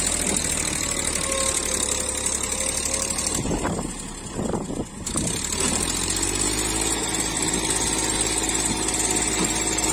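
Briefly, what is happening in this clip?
Massey Ferguson tractor's diesel engine running hard under load while straining to pull a loaded trolley out of deep mud, its pitch rising and falling as the revs change.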